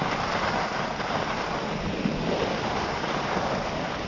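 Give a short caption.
Skis running fast over groomed snow with wind on the microphone: a steady rushing hiss.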